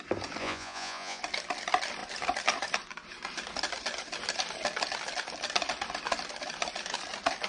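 Wire whisk beating a thick yogurt-and-mayonnaise ranch dressing in a stainless steel bowl: steady, rapid clicking and scraping of the wires against the metal.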